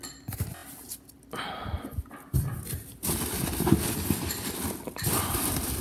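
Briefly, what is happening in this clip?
Hands handling a cardboard shipping box and digging into styrofoam packing peanuts: a few light knocks and scrapes of the cardboard flaps.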